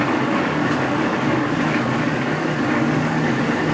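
Mondial countertop blender motor running steadily at full speed, puréeing a liquid mix of corn, onion, garlic and cream, with a low wavering hum under the dense whirring; switched off suddenly at the very end.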